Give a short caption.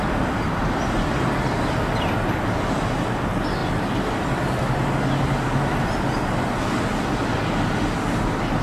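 Steady low rumble of distant road traffic, with a few faint short high chirps scattered through it.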